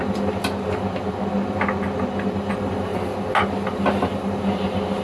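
Scattered faint clicks and light taps as a gold-plated metal cup is handled in a plastic tub of electrolyte, the sharpest click about three seconds in, over a faint steady hum.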